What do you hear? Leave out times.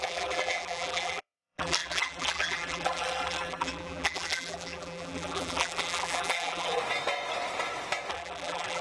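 Road roller's steel drum rolling over glass liquor bottles and crushing them: a continuous run of glass cracking, breaking and clinking.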